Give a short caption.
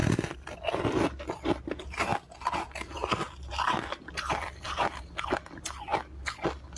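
Freezer frost being bitten and chewed close to a clip-on microphone: dense, continuous crunching of packed frost between the teeth, with a few louder bites along the way. A faint steady low hum lies underneath.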